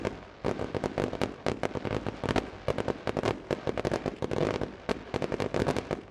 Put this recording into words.
FireWorks in Normandy, Zoom F3 and two Rode NT55